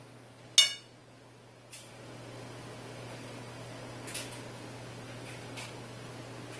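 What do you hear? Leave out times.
A few sharp clinks on a glass bowl, each ringing briefly.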